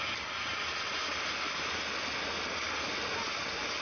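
Maltese ground-firework wheel burning, its fountain tubes giving a loud, steady hiss with a few sharp cracks.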